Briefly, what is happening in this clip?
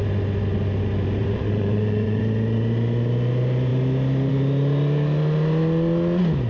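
Engine of a track-day vehicle heard onboard, with steady wind and road noise underneath.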